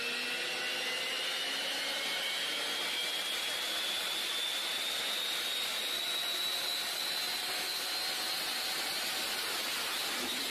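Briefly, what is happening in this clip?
Ford Shelby GT500's supercharged V8 running flat-out on a chassis dynamometer, wheels spinning the rollers.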